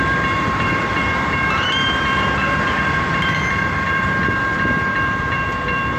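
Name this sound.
freight train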